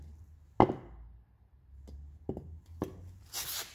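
Handling noises from scooter engine parts on a tiled floor. There is one sharp knock about a second in, two lighter clicks a little before three seconds and at three seconds, and a short rubbing hiss near the end.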